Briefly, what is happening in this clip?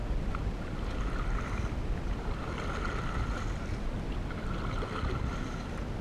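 Wooden canoe paddle stroking through shallow water.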